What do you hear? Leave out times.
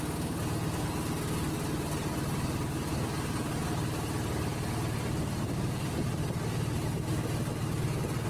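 A river boat's motor running steadily at an even speed, a constant low hum with no change in pitch.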